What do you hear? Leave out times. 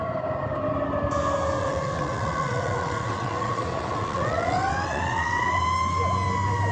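Fire truck's diesel engine running.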